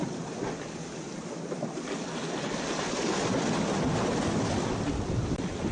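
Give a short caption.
Ocean waves washing against jetty rocks.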